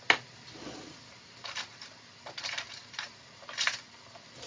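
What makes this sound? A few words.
kitchen drawer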